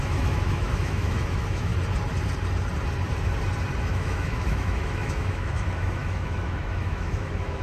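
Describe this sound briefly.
Steady low rumble of road and wind noise from a car driving at speed.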